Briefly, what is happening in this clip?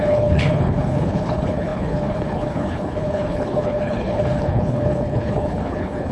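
Embraer 175 regional jet on final approach and landing: a steady jet engine rumble mixed with wind on the microphone.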